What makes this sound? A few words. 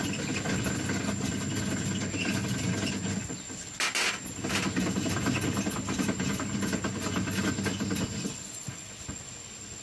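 wok stirring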